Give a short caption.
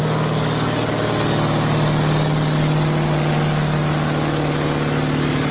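Scania truck's diesel engine running flat out under heavy load while pulling a weight-transfer sled, at a steady pitch.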